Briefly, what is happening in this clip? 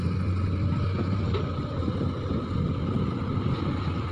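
Diesel engines of hydraulic crawler excavators running while digging, the nearest a Hyundai. A low steady engine hum that swells and eases as the load changes, with a steady high whine over it.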